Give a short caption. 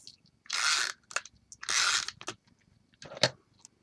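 Snail adhesive tape runner pulled across card stock in four short strokes, each a brief rasping run, with small clicks and taps of handling between.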